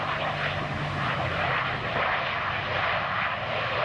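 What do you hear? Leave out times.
Dornier 328 twin turboprop landing.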